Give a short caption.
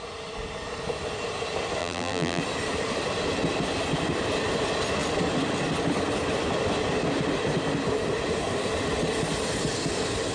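Regional push-pull train of MD coaches with an E464 electric locomotive at the rear running past.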